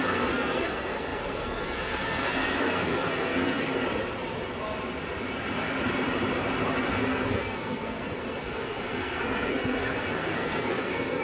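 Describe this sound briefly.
An electric locomotive and its intercity passenger coaches roll slowly into the station.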